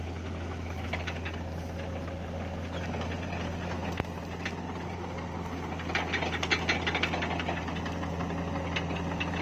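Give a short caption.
A mini excavator's diesel engine runs steadily while the machine travels on its tracks over cleared ground.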